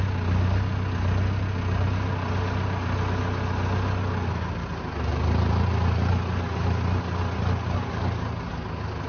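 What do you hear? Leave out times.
Tractor diesel engine running steadily under way, heard close from the driver's seat.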